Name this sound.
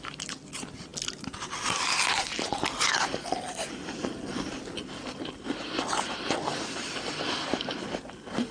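apple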